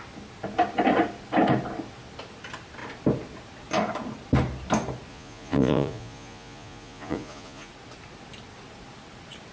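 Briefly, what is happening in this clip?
Sharp clicks and light metallic clunks from a single-stage RCBS reloading press and brass cartridge cases being handled: a 350 Legend round with a cast bullet is set in the shell holder and the press handle is worked to taper-crimp the case mouth.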